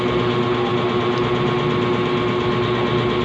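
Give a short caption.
Steady background hum with one held tone, unchanging throughout.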